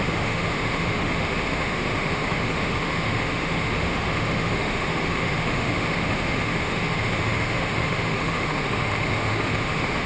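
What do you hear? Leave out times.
SD1 Minisport ultralight aircraft's engine and propeller running steadily at an even pitch, mixed with a constant rush of air noise.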